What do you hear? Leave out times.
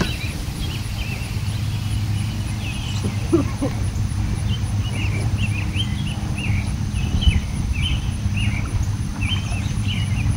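Outdoor ambience of small birds chirping and singing in short repeated phrases, over a low steady hum and a thin steady high tone.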